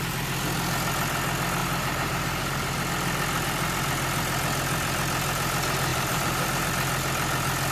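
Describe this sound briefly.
A vehicle engine running at a steady idle, with an even low drone throughout.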